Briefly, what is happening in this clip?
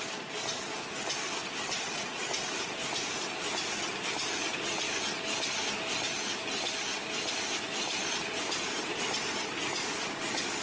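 Fully automatic small paper bag making machine running.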